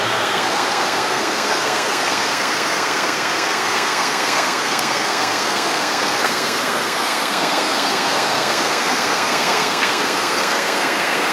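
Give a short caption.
Fast, turbulent river rapids churning over rocks: a steady, full rush of whitewater that holds at one level.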